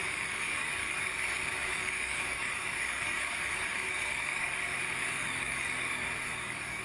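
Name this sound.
motorcycle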